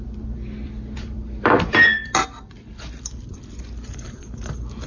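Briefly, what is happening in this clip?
Whisk stirring pancake batter in a stainless steel mixing bowl, its wires lightly ticking against the bowl's sides.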